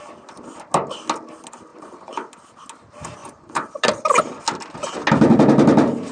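Clicks and knocks of a hand tool and door parts being handled, then about a second of loud squeaking and rubbing near the end as a rubber door seal is pressed into a truck door's frame.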